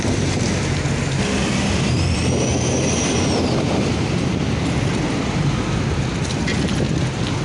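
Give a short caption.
Road traffic: cars and a van idling and creeping along in a queue, with a steady low engine hum.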